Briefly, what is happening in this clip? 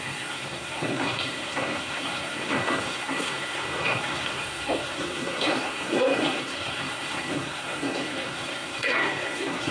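Potato slices deep-frying in hot oil in a steel wok.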